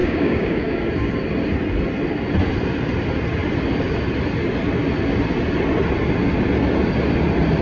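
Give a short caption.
Inside a 2001 Bombardier R142 subway car as it runs along the track, with a steady, loud rumble of wheels on rail and a few sharp clicks over the rail joints.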